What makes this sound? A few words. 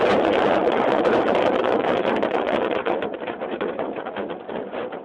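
hail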